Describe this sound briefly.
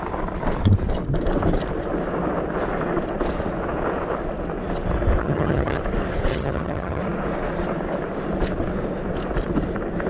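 Ride noise from a rigid-fork fat bike rolling along a snowy trail: a steady rushing noise from the tyres and the moving bike, with scattered knocks and rattles as it goes over bumps.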